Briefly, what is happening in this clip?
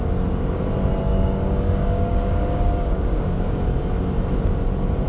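Subaru XV 2.0i's two-litre four-cylinder boxer engine at full-throttle acceleration, heard from inside the cabin.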